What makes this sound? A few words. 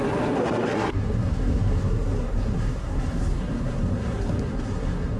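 ship engine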